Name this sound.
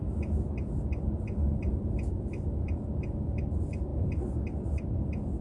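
turn signal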